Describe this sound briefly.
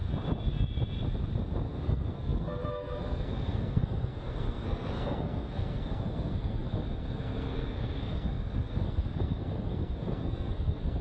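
Motorcycle riding in city traffic: steady wind rush and engine noise on the moving bike. Vehicle horns give several short honks.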